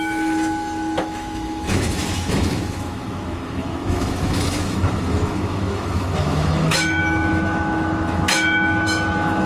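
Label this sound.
tram gong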